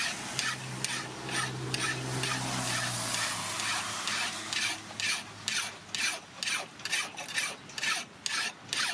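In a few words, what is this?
metal file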